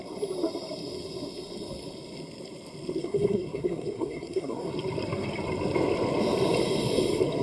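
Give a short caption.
Scuba diver's regulator heard underwater.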